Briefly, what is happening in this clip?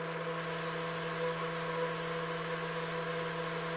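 Homemade Tesla turbine spinning steadily at just under 10,000 rpm on 15 psi: a constant hum at its rotation speed with higher overtones, over a steady high hiss.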